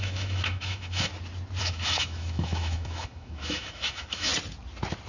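Irregular rustling with light clicks and knocks as hands handle the fiber laser engraver and its foam packing. A low steady hum runs underneath and stops about two and a half seconds in.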